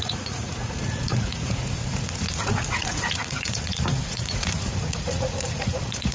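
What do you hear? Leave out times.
Chickens clucking now and then over a steady low rumble, with many scattered sharp crackles and clicks.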